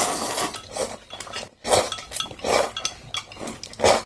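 Two people slurping hot soba buckwheat noodles from bowls, a series of loud, airy slurps.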